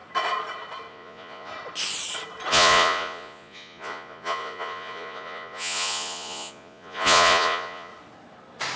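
Barbell loaded with 535 lb of plates set down hard on the gym floor between heavy deadlift reps: two loud impacts, about 3 s and 7½ s in, each with a short hiss of breath shortly before it.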